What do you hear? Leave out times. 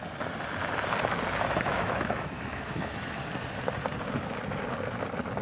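Jeep Cherokee Trailhawk driving on a rocky dirt trail.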